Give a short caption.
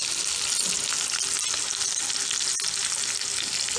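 Ribeye steak frying in melted butter.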